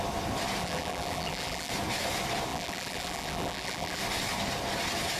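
Crochet hook and yarn rustling as single crochet stitches are worked: a run of faint, soft scratchy swishes, roughly one to two a second, each as the hook pulls the yarn through a stitch.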